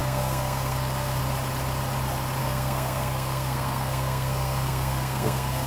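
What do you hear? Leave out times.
Dodge Stratus engine idling steadily with the hood open. The car has a P0507 code for idle speed above target, and the mechanic hears it as running a little high and suspects a vacuum leak.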